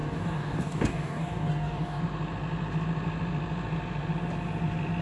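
Backhoe loader's diesel engine running steadily while the bucket digs, with a brief knock about a second in.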